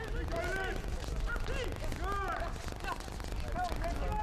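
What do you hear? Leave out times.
Field hockey players shouting short calls across the pitch, with sharp cracks of sticks striking the ball scattered throughout.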